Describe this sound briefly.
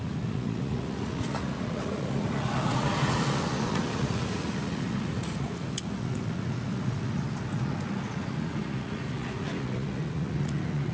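Steady low mechanical hum.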